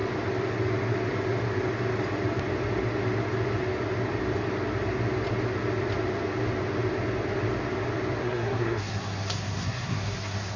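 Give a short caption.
Cauliflower and braised pork ribs cooking on the stove.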